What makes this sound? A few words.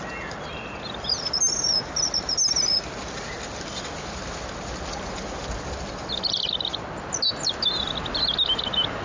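birdsong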